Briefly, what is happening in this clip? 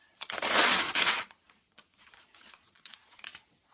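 Plastic and foil wrappers of STANDARD Q COVID-19 rapid antigen test kits being handled and torn open. The crinkling comes and goes.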